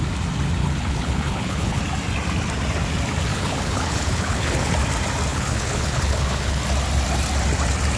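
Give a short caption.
Water running and trickling over the stones of a small garden waterfall into a pond.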